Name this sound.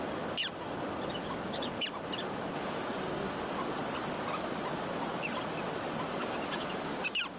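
turnstone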